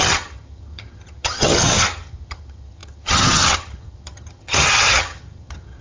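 12-volt DeWalt cordless driver running in five short bursts about a second and a half apart, spinning screws into a three-jaw lathe chuck body to snug them down without fully tightening.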